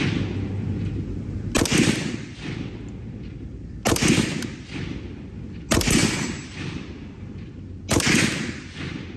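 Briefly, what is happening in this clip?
Johnson light machine gun firing .30-06 single shots in semi-automatic.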